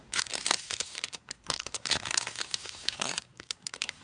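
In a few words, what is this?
cellophane wrap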